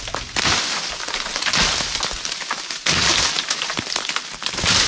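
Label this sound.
leaves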